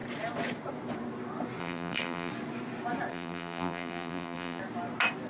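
Kitchen utensils knocking and clinking on a counter and dishes during pizza making: one sharp click about two seconds in, then two more close together near the end, over a faint steady background hum.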